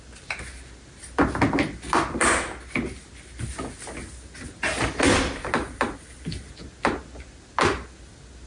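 Plastic body parts of a kids' electric ride-on car being handled and fitted during assembly: a string of knocks and clicks, the loudest about two and five seconds in.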